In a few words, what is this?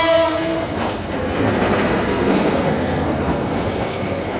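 train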